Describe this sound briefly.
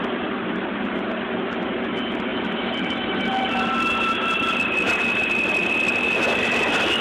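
R160 subway train accelerating out of an underground station.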